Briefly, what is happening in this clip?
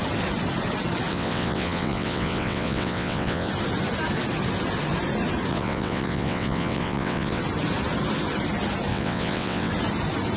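Fast, muddy torrent of water rushing and churning, a loud, even rush of water that does not let up.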